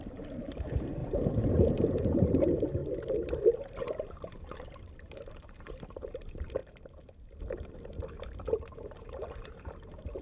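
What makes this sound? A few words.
water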